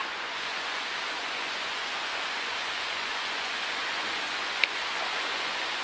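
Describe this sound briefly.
Steady rain falling on open water, an even hiss of drops.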